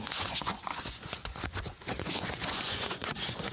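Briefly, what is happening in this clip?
Wind buffeting the phone's microphone in a rough low rumble, mixed with rustling, scraping and frequent clicks and knocks from the phone being handled and moved about.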